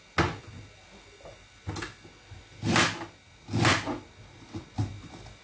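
Kitchen knife chopping fresh ginger on a plastic cutting board: about six separate knocks at an uneven pace, the loudest a little after two and a half and three and a half seconds in.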